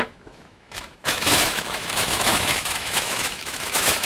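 White tissue paper crinkling as it is lifted and bunched out of a cardboard box: a few soft rustles, then, about a second in, loud continuous crackling.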